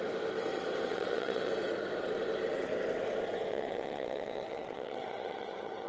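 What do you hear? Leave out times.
Radio-controlled Tamiya 3348 dump truck driving, its drivetrain running steadily.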